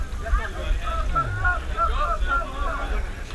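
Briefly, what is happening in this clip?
Indistinct chatter of several people talking at once, with a steady low wind rumble on the microphone underneath.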